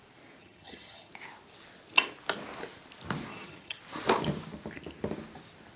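A toddler eating slices of pepino fruit: a few faint, separate wet mouth clicks and smacks as he chews, with soft breathy sounds between them.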